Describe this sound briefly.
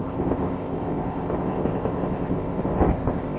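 Wind buffeting the microphone, a steady rumble.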